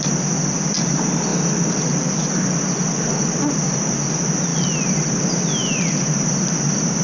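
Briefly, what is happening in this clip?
Steady, high-pitched drone of insects.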